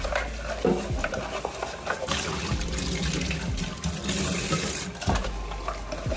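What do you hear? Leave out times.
Kitchen tap running into a stainless steel sink as a dish-rack part is rinsed under the stream. A few sharp knocks come through.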